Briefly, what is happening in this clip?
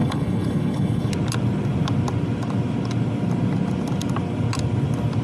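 Scattered light metallic clicks and clinks of an 11 mm wrench being turned and repositioned on the primer fuel fitting of a Johnson/Evinrude outboard, over a steady low rumble.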